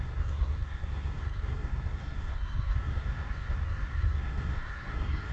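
Stopped traffic with motorcycle and car engines idling, a steady low hum with no change throughout.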